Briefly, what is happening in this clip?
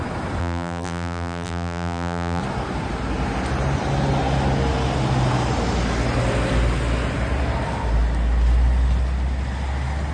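Road traffic noise.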